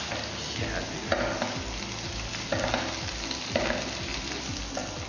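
Flour-dredged sweetbreads frying in foaming butter with thyme, sizzling steadily, while a spoon bastes them with the hot butter. Louder bursts of sizzling come about once every second or so as each spoonful is poured over.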